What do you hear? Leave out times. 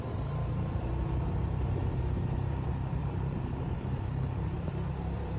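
A four-wheeler ATV's engine running steadily while the ATV is under way, heard close up along with road noise.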